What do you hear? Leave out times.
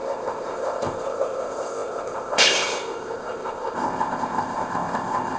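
Commercial stand mixer's motor running steadily with its dough hook turning in the steel bowl, mixing flour into dough.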